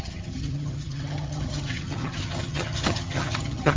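Footsteps and a young goat's hooves on a dirt path as the goat is led on a rope, a run of short scuffs and taps through the second half over a steady low rumble.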